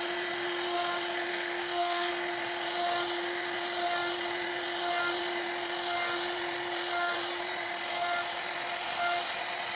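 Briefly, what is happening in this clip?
CNC router spindle running at high speed as its bit carves a relief pattern into a wooden panel: a steady whine with the cutting noise wavering in a regular rhythm.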